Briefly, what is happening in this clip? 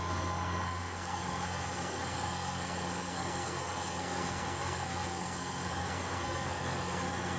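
Fire engine's motor running steadily at a fast idle to drive its water pump, feeding the connected hoses: an even, unbroken drone with a faint steady whine above it.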